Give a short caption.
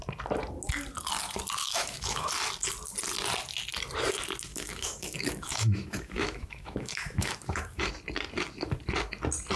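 Close-miked crunching bites and chewing of crispy honey-glazed fried chicken wings and drumsticks, a dense run of crackly crunches with wet chewing in between.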